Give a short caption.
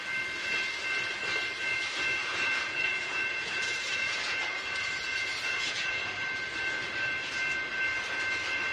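Loaded freight train cars (covered hoppers and boxcars) rolling past on the rails, with a steady rumble of wheels and faint clicks over the track. A steady high-pitched ringing tone sounds over it the whole time.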